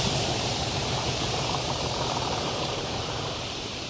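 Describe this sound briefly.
Rumble and rail noise of a train moving away along the line, fading steadily, with wind noise on the microphone.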